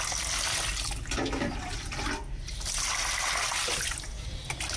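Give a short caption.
Water splashing and sloshing in an aluminium basin as hands wash chunks of raw goat offal.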